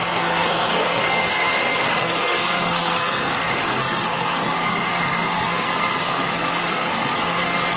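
Countertop electric blender running steadily, blending hard coconut pieces with water into coconut milk, with a thin high whine over the motor noise.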